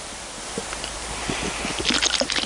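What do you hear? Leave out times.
Small handling noises close to the microphone.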